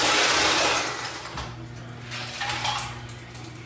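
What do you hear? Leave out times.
Kitchen handling noise.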